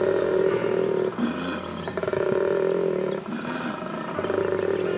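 Male koala bellowing, the breeding-season mating call: three long, deep, pulsing calls of about a second and a half each, with short in-breath sounds between them. A bird chirps quickly several times around the middle.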